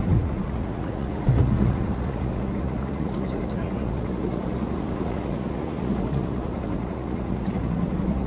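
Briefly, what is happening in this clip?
Steady wind and water noise around a small open fishing skiff at sea.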